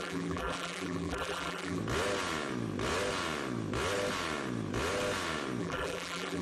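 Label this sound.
motorcycle exhaust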